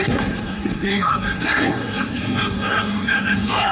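Players and onlookers calling and shouting across a football pitch during play, with a dull thump about a third of a second in and a steady faint low hum underneath.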